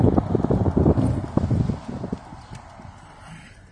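Low rumble and irregular low thumps from a car being driven, dying away about halfway through to a faint, even background noise.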